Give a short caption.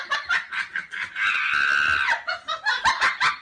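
A person laughing hard in rapid, high-pitched bursts.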